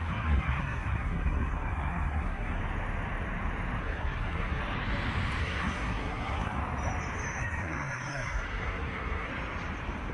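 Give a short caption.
Eurocopter EC135 helicopter engines running during start-up: a steady rush of turbine noise with a faint high whine. Low gusts of wind buffet the microphone now and then.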